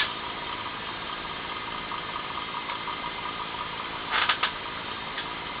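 Computer hardware humming steadily, with a few short clicks: one just after the start and a quick run of three about four seconds in.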